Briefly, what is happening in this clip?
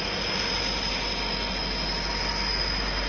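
Three diesel-electric freight locomotives, two G-class units and HL203, hauling a container train past at close range. The engines rumble steadily under a rolling wheel noise, and a steady high squeal from the wheel flanges on the curve holds throughout.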